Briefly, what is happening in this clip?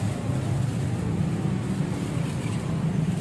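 A motor vehicle engine running steadily, a low even drone with road noise over it.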